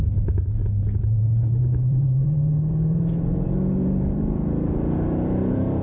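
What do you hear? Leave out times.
Dodge Durango SRT 392's 6.4-litre HEMI V8 under way, its exhaust drone sinking slowly in pitch through the first two-thirds as the truck eases off.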